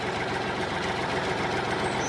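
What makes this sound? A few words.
tractor engine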